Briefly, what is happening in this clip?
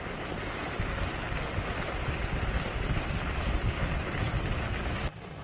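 Wind buffeting the camera microphone as a fat bike rides across open lake ice, a low rushing noise that drops and shifts at edits.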